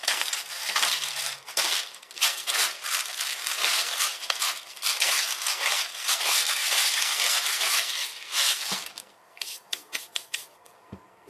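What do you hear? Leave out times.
Twist-top pepper grinder crunching black peppercorns.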